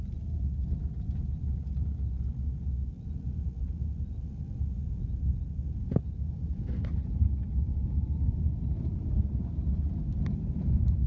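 A car's engine and tyres give a low, steady rumble, heard from inside the cabin as it drives slowly. There is a single sharp click about six seconds in.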